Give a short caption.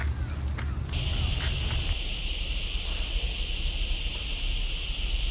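Summer cicadas in the garden trees making a steady, high-pitched chorus.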